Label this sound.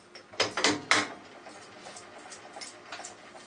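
milling machine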